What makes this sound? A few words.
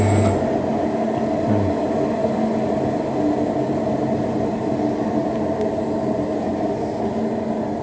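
washing machine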